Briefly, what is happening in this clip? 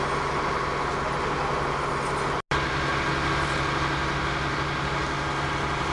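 A large engine running steadily, an even hum with a constant whine above it that does not change in pitch.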